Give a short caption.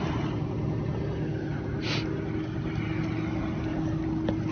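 Steady low drone of a boat engine on the water, with a few light knocks.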